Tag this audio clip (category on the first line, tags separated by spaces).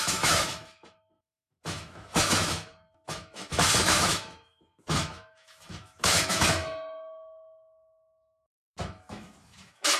Sound effects > Other
crash catastrophe muddle tragic wedge cargo clutter mayhem mess fall roll throw loads attic devastation percussive disaster stock havoc jumble pull shipwreck wreakage shatter disorder metal flooring chaos bazaar tragedy